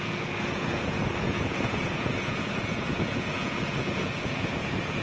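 Sonalika DI-50 RX tractor's diesel engine running steadily as the tractor drives along a road, heard from the driver's seat with road and wind noise.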